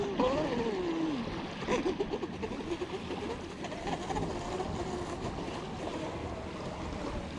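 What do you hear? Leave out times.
Electric motor of a Pro Boat Blackjack 42 RC catamaran whining as it runs on the water, its pitch rising and falling with the throttle.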